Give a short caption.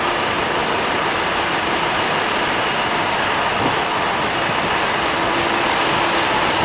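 Steady hiss with a low rumble underneath, and a couple of faint knocks.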